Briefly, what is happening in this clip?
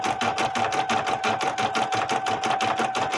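Brother PE770 embroidery machine sewing a satin stitch: a rapid, even run of needle strokes over a steady motor whine.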